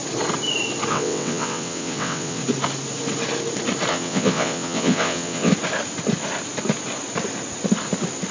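Hoofbeats of a grey horse cantering on sand arena footing, irregular dull thuds that grow louder about halfway through as the horse passes close.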